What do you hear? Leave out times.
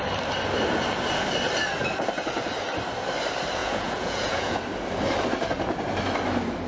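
Commuter rail push-pull train passing a station platform at speed, cab car first and the diesel locomotive at the rear: wheels clattering over the rails, growing louder as the coaches go by close.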